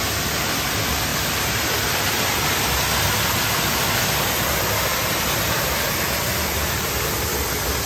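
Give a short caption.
Düden waterfall pouring down, a loud, steady rushing of falling water heard from right behind the curtain of water.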